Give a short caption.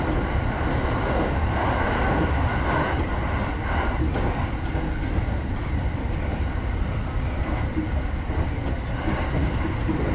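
Keiyō Line electric train running at speed on elevated track: a steady, loud rumble of wheels on rails, heard from on board.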